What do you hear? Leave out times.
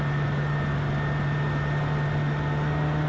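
A 1979 Scorpion Whip TKX 440 snowmobile's Cuyuna two-stroke twin running steadily under way.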